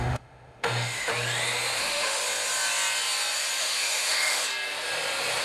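Craftsman power saw switched on: a thump as the motor starts about a second in, then its whine rises over a second or so and settles into a steady high-pitched run.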